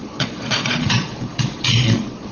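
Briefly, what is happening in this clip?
Metal knife and fork clinking and scraping on scallop shells as they cut into cheese-baked scallops, in two spells of quick clicks and scrapes.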